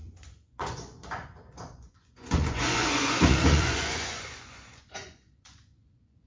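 Cordless screwdriver driving a self-tapping screw into a ceiling profile overhead. After a few light knocks, the motor runs under load for about two seconds, starting a little under two and a half seconds in.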